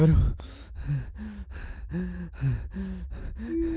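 A person gasping and whimpering in fear: a quick string of short, breathy cries.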